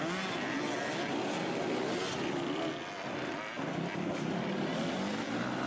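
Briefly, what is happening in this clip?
Several dirt-bike engines revving at once under load on a steep hill climb, their overlapping pitches rising and falling constantly, with voices mixed in.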